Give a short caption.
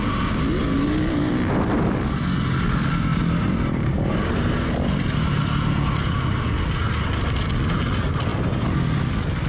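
Alta Redshift MXR electric motocross bike's motor whining, its pitch rising and falling again and again with throttle and speed, over a steady rush of wind and track noise picked up by a helmet camera.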